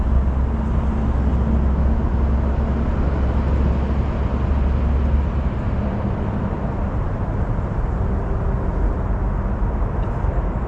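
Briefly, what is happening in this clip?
Wind buffeting the microphone.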